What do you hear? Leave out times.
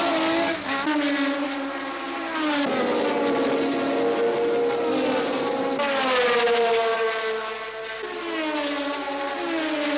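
1970s Formula One race car engines at high revs, several cars together. Their engine notes drop sharply in pitch several times.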